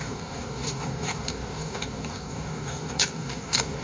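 Metal spoon scraping and clinking against a stainless steel bowl while scooping fried rice: a few brief sharp clinks, the loudest a little after three seconds in, over faint chewing.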